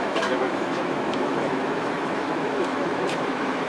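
Steady outdoor background noise with faint, distant voices and a few brief clicks.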